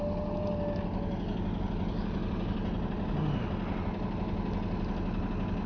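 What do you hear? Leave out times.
City street traffic heard from a riding electric scooter, with a heavy vehicle's engine running.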